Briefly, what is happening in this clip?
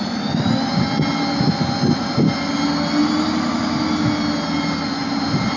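Succi-Lift SR5 hooklift's hydraulic pump whining steadily with the truck engine running, as the lift cylinder tips the bin up.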